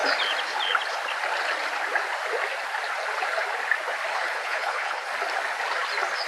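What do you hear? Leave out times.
Shallow brook flowing over stones, a steady rushing with small bubbling notes.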